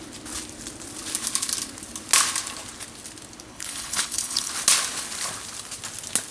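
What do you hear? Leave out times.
Dry dead twigs being snapped off the lower trunk of a young conifer by hand, with crackling and rustling of the branches.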